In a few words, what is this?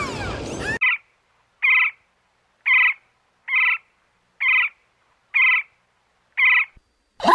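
animal calls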